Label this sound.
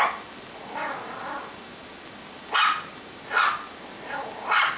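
dog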